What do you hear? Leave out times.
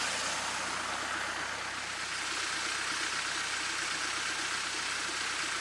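Floodwater rushing steadily out of the mouth of a drainage pipe and pouring into a swollen creek.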